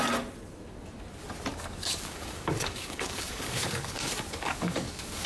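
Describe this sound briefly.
Ballpoint pen scratching on paper and sheets of paper rustling and sliding on a glass tabletop as documents are signed: irregular short scratches and rubs.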